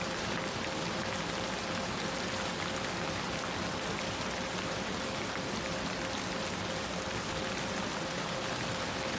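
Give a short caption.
Steady rain falling, with scattered faint drop ticks and a faint steady tone held underneath.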